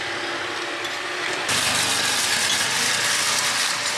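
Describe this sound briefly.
Kue ape batter frying in a small hot pancake wok: a steady sizzle that turns suddenly louder.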